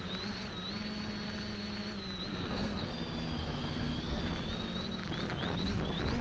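X550AIOP quadcopter's electric motors and propellers whirring up close, heard from the camera on the craft, with their high whine gliding up and down as the throttle shifts. The noise surges louder about five and a half seconds in.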